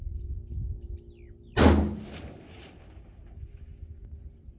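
A single 5.56 mm shot from a 20-inch-barrel M16A2 rifle about two seconds in: a sharp crack followed by an echo dying away over about a second. Birds chirp faintly in the background.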